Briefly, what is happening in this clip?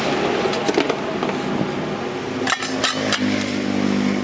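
Clunks and rattles of a chainsaw body being handled and tipped to empty stale petrol from its open fuel tank, over the steady hum of an engine running in the background.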